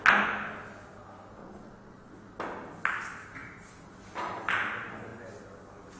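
Sharp clicks of billiard balls striking each other: three pairs of clicks about two seconds apart, each a light click and then a louder one that rings briefly, the first pair the loudest.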